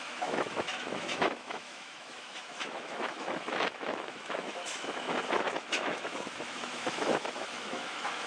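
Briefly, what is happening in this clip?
Posch firewood processing and bagging machinery running with a steady hum, while split firewood clatters and knocks irregularly against wood and metal.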